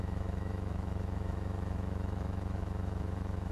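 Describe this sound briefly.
Cessna 172's piston engine droning steadily at reduced power, throttled back for the landing flare.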